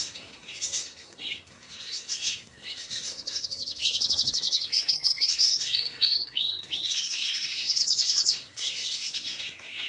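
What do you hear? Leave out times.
Canaries singing.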